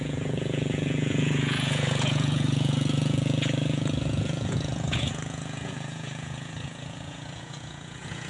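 Motorcycle engine passing by at steady speed, swelling to its loudest about two seconds in and then fading away.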